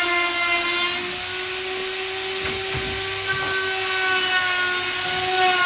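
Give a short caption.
Handheld electric power tool whining steadily at high speed.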